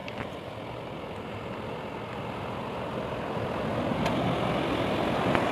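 Water rushing out through a dam's outlet, a steady churning rush that grows louder, with a few faint taps.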